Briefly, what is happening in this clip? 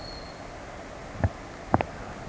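A small songbird sings a quick run of high repeated notes ending in a short trill, over a steady rural background hiss.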